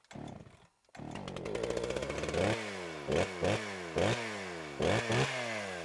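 Chainsaw engine giving a couple of short sputters, then catching about a second in and running, revved in a series of sharp blips that each jump up in pitch and fall back.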